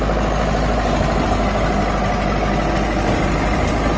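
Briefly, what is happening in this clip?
HMT tractor's diesel engine running steadily under load while the tractor pushes soil with a front blade.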